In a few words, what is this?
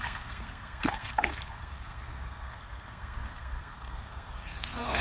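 water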